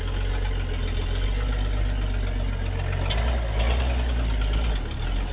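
Pickup truck engine running loud while driving, heard from inside the cab, with its exhaust manifold removed so the exhaust comes straight out of the head. It gets louder about three seconds in, then eases back.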